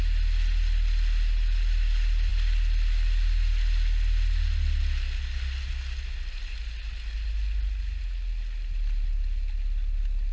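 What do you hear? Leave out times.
Small expedition boat under way: a steady low rumble with water hissing along the hull.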